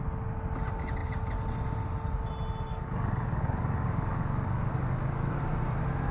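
Yamaha MT-15 motorcycle's single-cylinder engine running at low speed in busy town traffic, with a dense low rumble and a steady tone held until near the end. It gets louder about halfway through.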